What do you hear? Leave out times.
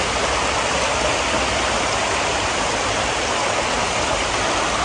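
River water running over riffles: a steady, even rushing.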